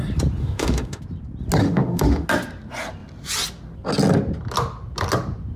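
Irregular clicks, knocks and rattles at a house door with a deadbolt and knob, about a dozen sharp strokes with a couple of longer rattles around the middle, as the door is worked at before it opens.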